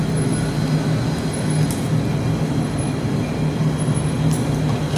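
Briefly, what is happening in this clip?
Steady low machine hum, with a few short clicks and knocks from a plastic test-kit case and small bottles being handled.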